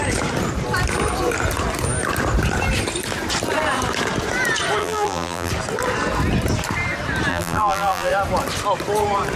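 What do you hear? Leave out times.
Pickleball paddles hitting a plastic ball in play, a series of sharp pops at irregular intervals, over indistinct voices chattering in the background.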